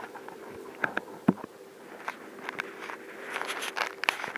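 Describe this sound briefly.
Icy snow crust crunching and scraping close to the microphone under someone moving. It comes in irregular crackly bursts.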